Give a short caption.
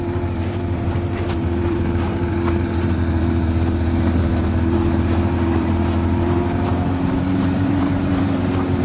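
Vehicle engines running steadily under load as a Trekol all-terrain vehicle slowly tows a Nissan SUV on a rope through snow: a continuous low drone at an almost even pitch.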